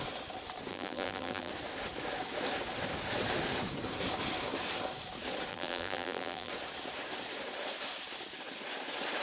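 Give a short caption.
Wind noise on the microphone: a steady rush with an unsteady low rumble, and a faint steady whine underneath.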